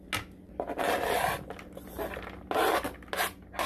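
Kitchen knife scraping across a plastic cutting board as chopped green onions are swept off it into a bowl: a sharp tap near the start, then a series of scrapes of varying length, the loudest about three seconds in.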